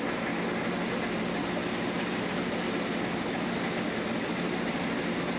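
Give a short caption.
Marion Model 21 electric shovel's motor-generator set running: a steady electric hum over continuous mechanical running noise, unchanged throughout.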